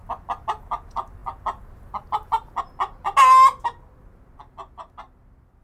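A hen clucking in a quick run of short clucks, about six a second, that breaks into one longer, louder squawk about three and a half seconds in, then goes on in sparser clucks.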